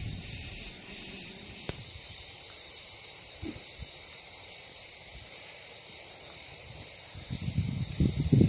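Steady, high-pitched shrilling of an insect chorus, with irregular low rumbling near the end.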